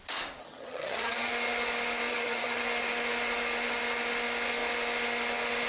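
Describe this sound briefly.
DEC PDP-11/34A minicomputer switched on at its front-panel key switch with a click.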